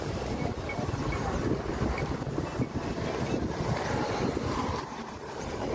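Wind buffeting an outdoor microphone: a dense, uneven rumble that eases briefly about four and a half seconds in.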